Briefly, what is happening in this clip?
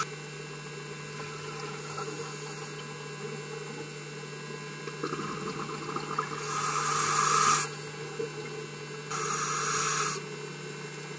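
Scuba diver breathing through a regulator underwater.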